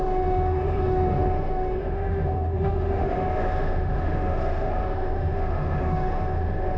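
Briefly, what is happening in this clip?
Kubota SVL95-2s compact track loader's four-cylinder turbo-diesel running steadily under load, heard from the cab, with a steady whining tone over the engine drone as the machine grades dirt.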